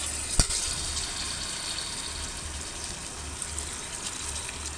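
Raw mutton pieces sizzling as they drop by hand into hot oil and fried ginger-garlic paste in an aluminium pot: a steady hiss that slowly fades, with a sharp click about half a second in.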